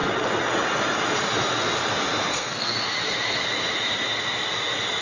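Passenger train at the platform, a steady rumbling hiss, with a high steady squeal from the wheels setting in about halfway through and a short sharp click just before it.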